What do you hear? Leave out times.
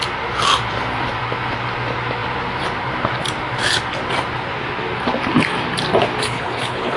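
Close-miked biting and chewing of yellow watermelon: scattered short, wet bites and mouth clicks over a steady low hum.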